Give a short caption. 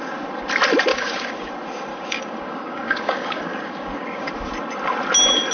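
River water running.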